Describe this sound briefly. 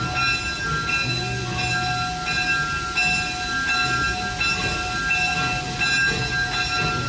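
Jeddo Coal Co. No. 85, a small 0-4-0 steam tank engine, running slowly under steam with rough exhaust chuffs and a steady high-pitched whine held over them.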